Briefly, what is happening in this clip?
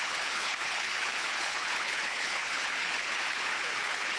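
Large audience applauding steadily.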